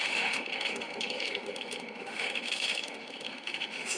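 Rain hitting a moving car's windshield and roof, heard from inside the cabin: a steady hiss with many small ticks of drops.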